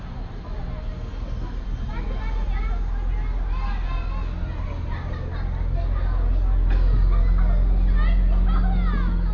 Zhongzheng Rd., Hengshan Township - Sightseeing Street
Sightseeing Street, Many students